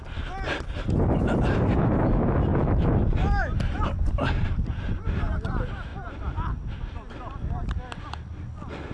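Wind and movement rumble on a head-worn action camera's microphone, loudest from about one to four seconds in, with knocks of footfalls on grass. Players shout in the distance throughout.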